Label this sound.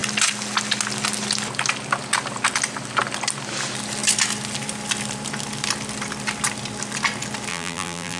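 frying eggs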